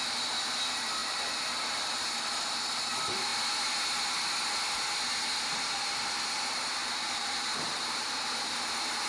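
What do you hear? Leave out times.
Large sawmill band saw running steadily and sawing small teak logs: a loud constant hiss with a strong steady high tone. Several short knocks of wood being moved against the carriage are heard along the way.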